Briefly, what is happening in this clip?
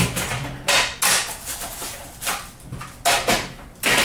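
A cardboard card box and a metal card tin handled on a glass counter: irregular clicks, knocks and taps.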